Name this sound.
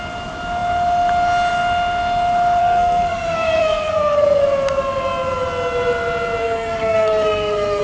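warning siren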